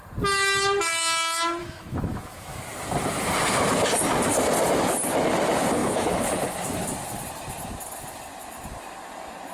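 Class 313 electric multiple unit sounding its two-tone horn, a higher note then a lower one, each about half a second. Then the train passing close at speed, a loud rush of wheel and rail noise that slowly fades.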